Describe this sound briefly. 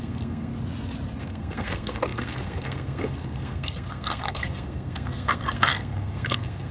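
Labrador puppy chewing and mouthing: scattered small crunches, scrapes and clicks over a steady low hum.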